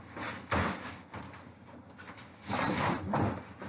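Drum heads and a cardboard sheet being handled: a sharp knock a little under a second in, then a brief scraping rustle and a second knock near the end.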